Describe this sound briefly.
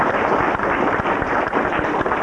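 Audience applauding: many hands clapping at once in a dense, even patter.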